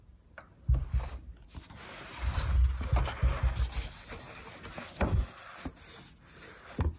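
A paperback book being handled and opened, its cover and pages rubbing and rustling, with a soft knock about half a second in and a couple of sharp clicks.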